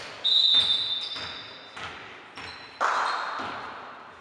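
A volleyball being struck several times during a rally, sharp hits ringing out in a large hall, the loudest about half a second in, about three seconds in and near the end.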